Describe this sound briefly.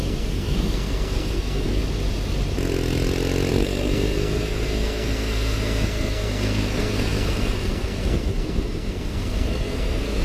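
Motorcycle engines heard from the rider's seat on a helmet camera, in several bikes one after another.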